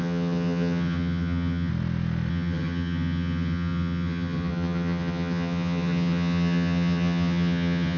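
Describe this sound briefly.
KTM Duke 390's single-cylinder engine through an Akrapovic Racing Line exhaust, heard from the rider's seat while riding.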